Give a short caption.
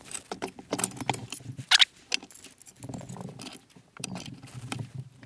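Metal clatter and knocks from sheet steel being bent in a bench vise and handled at a workbench.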